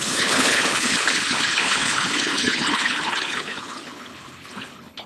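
Water poured from a plastic basin into the tub of a portable mini washing machine: a steady rushing pour that fades out about three and a half to four and a half seconds in, followed by a few light knocks.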